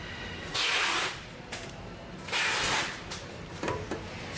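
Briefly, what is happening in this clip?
Handling noise as a 1/10 RC crawler truck is lifted and turned over by hand: three short rushing scrapes, with a few light clicks and knocks in between.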